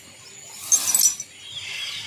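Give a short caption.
Cast net being lifted and handled: nylon mesh rustling and the sinkers along its edge clinking, in three short bursts.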